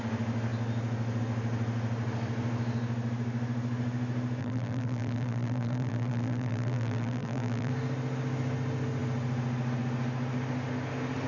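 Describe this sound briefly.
Class 55 Deltic diesel locomotive's twin Napier Deltic engines running with a steady hum while the train stands.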